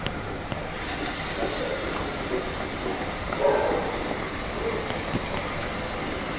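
Hot oil sizzling as batter-coated potato balls deep-fry in a saucepan; the sizzle steps up louder about a second in, as another battered ball goes into the oil.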